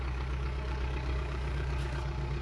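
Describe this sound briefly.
Ford 6610 tractor's four-cylinder diesel engine running steadily, heard from inside the cab.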